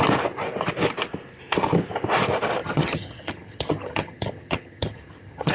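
Audio-Technica ATH-M40x headphones clicking as the ear cups fold inwards on their plastic hinges: a string of short, sharp, irregular clicks over light handling rustle.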